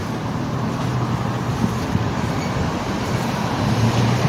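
Steady street traffic noise: vehicles running on the road, with a low engine hum under an even wash of road noise.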